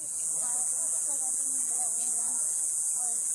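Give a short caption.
A steady, high-pitched insect chorus drones without a break.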